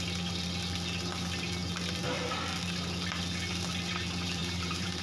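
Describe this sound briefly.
Wok heating over a burner against a steady low hum.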